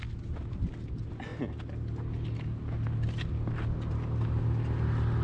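A motorcycle engine running steadily at idle, growing louder toward the end, with a few footsteps on dirt.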